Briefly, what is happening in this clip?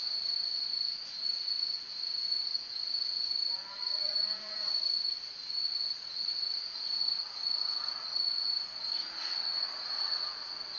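Insects trilling steadily at one high pitch.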